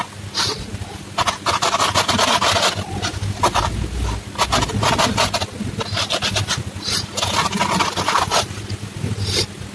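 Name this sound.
pencil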